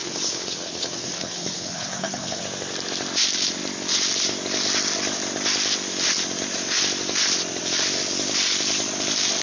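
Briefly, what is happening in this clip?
A small engine running at a steady speed.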